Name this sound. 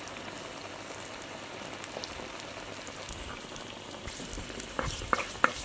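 frying oil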